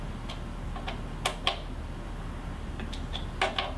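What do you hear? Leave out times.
A 5 newton-metre preset torque wrench clicking as it reaches its set torque on the handlebar stem faceplate bolts, which are tightened in turn in a crisscross.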